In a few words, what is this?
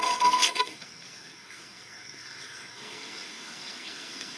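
forest ambience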